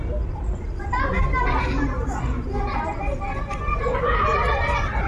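Children's voices talking and calling out, quieter at first and busier from about half a second in.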